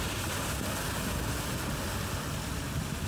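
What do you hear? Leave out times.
Mediterranean sea waves washing onto the beach, with wind rumbling on the microphone.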